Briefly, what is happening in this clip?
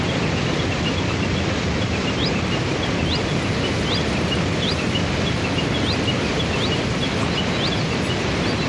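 Waterfall and river rapids rushing, a loud, steady roar of water. Many small bird chirps sound high over the water.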